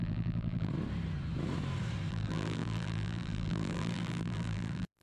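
Ducati Multistrada 1200 S's L-twin engine revving through its stacked twin exhaust, the note rising and falling several times. It cuts off suddenly near the end.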